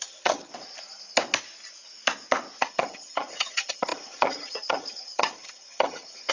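Cleavers chopping mutton on wooden chopping blocks, from more than one cutter at once: sharp, irregular chops, about three a second. A steady high chirring of night insects runs underneath.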